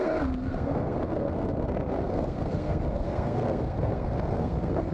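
Motorcycle riding at over 100 mph, heavy wind rushing over the bike-mounted microphone and mostly burying the engine. The engine note climbs and dips briefly at the start.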